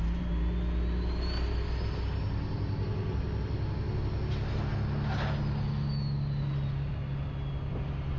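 Cummins ISX diesel engine of a Kenworth W900L semi-truck heard from inside the cab, pulling away and accelerating while the driver shifts up through the gears. A high whine rises and then falls over several seconds.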